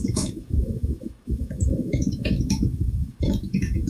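Computer keyboard typing: a fast, irregular run of faint key clicks.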